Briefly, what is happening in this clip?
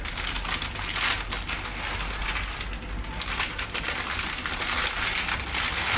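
Plastic wrapper of a packet of ladyfinger biscuits crinkling and crackling as it is handled and opened, with a few sharper crackles along the way.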